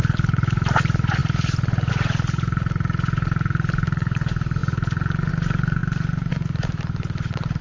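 A small engine running steadily close by with a fast, even throb; a thin higher whine over it fades out near the end.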